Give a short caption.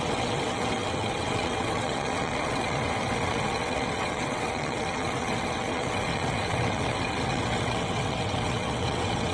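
Metal lathe running at a steady speed, its motor and spinning chuck making an even mechanical drone with a steady pitch.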